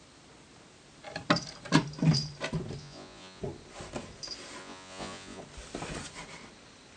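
Footsteps and knocks on a wooden staircase: a few sharp, loud knocks about one and a half seconds in, then lighter, scattered taps and creaks that die away near the end.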